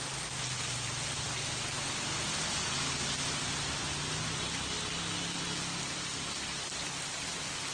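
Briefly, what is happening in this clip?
Steady heavy rain falling on a wet street and pavement, an even hiss.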